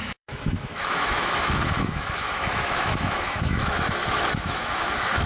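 Small battery-powered electric motor and plastic gearbox of a wired-remote toy wheel loader whirring steadily as it is run from the handset, with irregular knocks and rattles. The whir starts about half a second in.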